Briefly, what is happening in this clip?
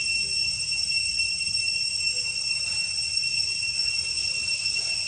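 Insects droning in a steady, high-pitched unbroken tone, over a low rumble.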